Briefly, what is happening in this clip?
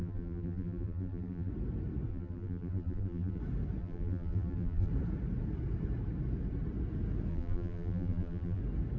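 Steady low rumble of a car's tyres and engine heard from inside the cabin while driving along a road.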